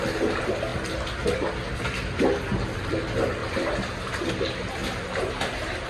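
Water running through an underground tunnel: a steady rushing noise, with short splashes every second or so.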